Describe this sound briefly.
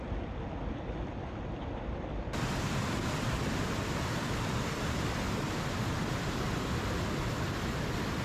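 River water rushing in a small cascade over rocks, a steady, even rush at the low water of the dry season.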